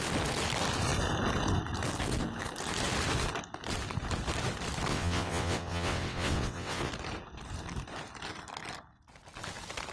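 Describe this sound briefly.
Plastic snack packets and a large clear plastic bag crinkling and rustling loudly as they are handled, with sharp crackles throughout.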